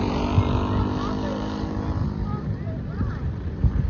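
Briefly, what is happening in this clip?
A pack of racing go-karts running on an oval track, their engines buzzing continuously.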